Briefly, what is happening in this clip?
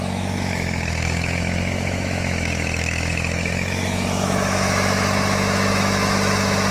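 Small farm tractor engine running hard under load, its speed rising and falling several times as the tractor pulls a log-lifting rope through mud.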